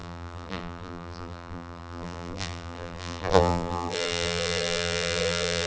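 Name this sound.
engine cranking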